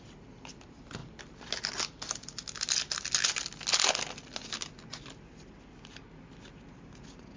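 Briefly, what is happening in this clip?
Trading cards being handled by hand: foil pack wrappers crinkling and tearing open and cards rustling as they are flipped through.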